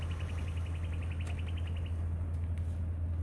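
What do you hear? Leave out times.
Steady low rumble of a car driving along a road.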